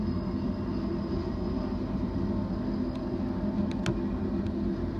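BNSF manifest freight train passing, a steady low rumble, with one sharp click about three and a half seconds in.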